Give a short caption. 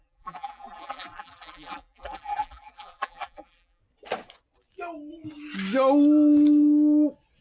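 Trading cards and foil pack wrappers being handled: short bursts of rustling, crinkling and tearing with quiet gaps between.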